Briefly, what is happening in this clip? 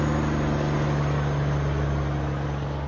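Diesel semi trucks passing on a highway.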